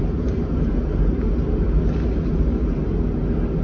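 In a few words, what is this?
plastic wrapper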